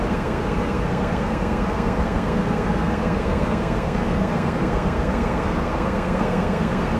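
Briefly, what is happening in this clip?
Sapporo Municipal Subway Tōhō Line 9000-series rubber-tyred train running at a steady speed through the tunnel, heard from inside the car as an even rumble of tyres and running gear.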